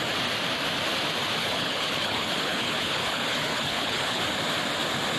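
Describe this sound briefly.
Floodwater rushing in a steady, loud roar as a muddy torrent pours down a hillside and over rocks.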